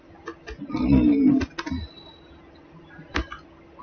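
Computer keyboard keys being typed: a handful of separate, sparse key clicks. A short murmured voice sound comes about a second in.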